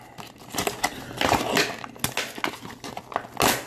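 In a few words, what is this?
blister pack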